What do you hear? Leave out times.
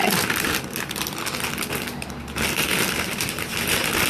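Thin plastic bag crinkling and rustling as it is handled.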